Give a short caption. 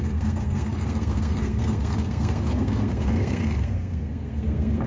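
A drag car's engine runs loud with a heavy low rumble at the starting line and revs up briefly.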